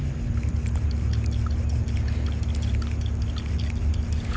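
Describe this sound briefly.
Wind rumbling on the microphone, with a steady low hum under it and scattered faint ticks.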